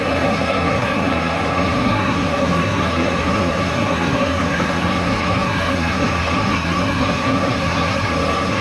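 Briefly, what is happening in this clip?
TMG 174 drill rig's engine and hydraulics running steadily, a low drone with a steady whine over it.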